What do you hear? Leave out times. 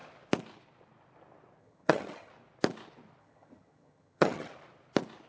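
Weco 'Wild Crush' 30 mm fireworks cake firing shot after shot.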